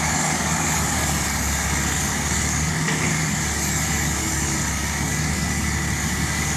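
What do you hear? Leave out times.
Diesel engine of a Komatsu hydraulic excavator running steadily under load as it digs soil and loads a dump truck, with the truck's engine idling alongside. A few sharp knocks stand out.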